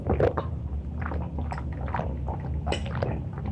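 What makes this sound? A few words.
gulping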